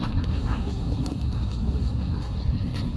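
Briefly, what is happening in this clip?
Hands squelching and sloshing through wet mud and shallow muddy water, with scattered short splashes and squelches over a steady low rumble.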